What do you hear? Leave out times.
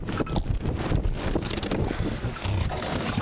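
Wind buffeting the microphone over the rush and splash of water against a Snipe dinghy's hull as it sails fast through chop in strong, gusty wind, with spray hitting around the boat.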